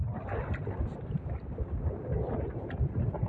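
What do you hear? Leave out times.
Strong typhoon wind buffeting the microphone, with choppy waves splashing around a small outrigger fishing boat.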